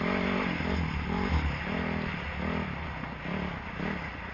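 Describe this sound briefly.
Yamaha WR450F dirt bike's single-cylinder four-stroke engine running under load, revving up and down as the bike is ridden over rough trail. A few sharp knocks and clatter come from the bike jolting over rocky ground.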